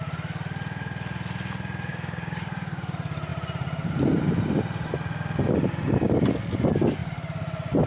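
A vehicle engine running close by with a steady, finely pulsing low hum; from about halfway through, irregular louder surges break in over it.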